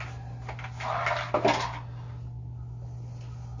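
Small-part handling at the panel: a brief scraping rustle ending in a sharp click about one and a half seconds in, over a steady low hum.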